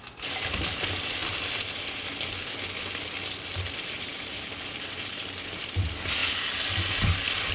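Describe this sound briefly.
Squid, cabbage and carrots in red chili sauce sizzling in a stainless steel wok.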